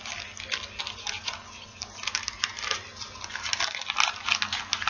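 Small plastic baggies of nail art being handled, making a quick run of light crinkles and clicks.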